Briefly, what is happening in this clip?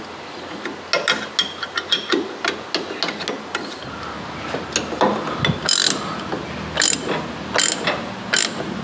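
Spanners and a socket ratchet tightening large bolts and nuts on a steel tractor pump bracket.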